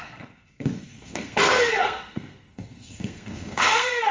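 Boards cracking under martial-arts kicks, three sharp breaks about 0.6, 1.4 and 4 seconds in, each with a short shout from the kicker.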